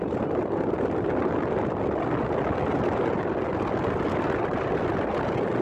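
Steady rushing noise of a moving vehicle, wind and road noise with no clear engine tone.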